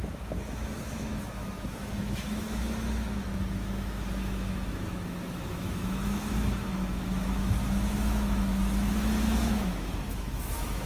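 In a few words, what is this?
garbage truck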